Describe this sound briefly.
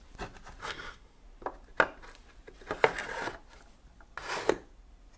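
Rasping, rubbing scrapes with scattered light knocks from hand work on an old coffee grinder's parts.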